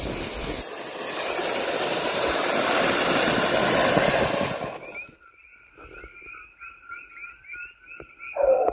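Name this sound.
burning rod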